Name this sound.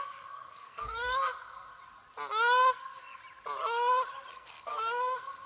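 goose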